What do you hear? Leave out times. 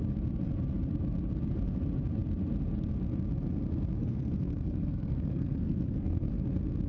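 Steady loud rumble of an airliner's jet engines and rushing air heard from inside the cabin as the plane climbs after takeoff.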